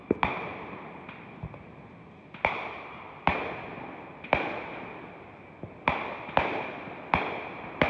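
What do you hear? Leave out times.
Aerial fireworks bursting out of sight.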